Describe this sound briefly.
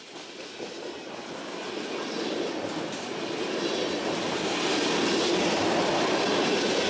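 Empty ethanol tank cars of a freight train rolling past with a steady rumble of steel wheels on the rails.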